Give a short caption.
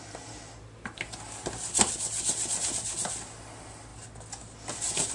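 Pieces of snapping turtle meat being dredged in seasoned flour in a plastic tub: the meat rubbing and scraping through the flour, in two spells of rapid, rhythmic strokes, with a few light clicks in between.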